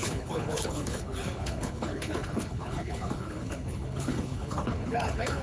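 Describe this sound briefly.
A large curved fish knife chopping through a mahi-mahi into steaks on a wooden block.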